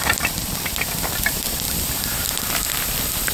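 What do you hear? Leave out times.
A young wood fire of feather-stick shavings and split kindling crackling, with frequent sharp, irregular pops and ticks as it catches.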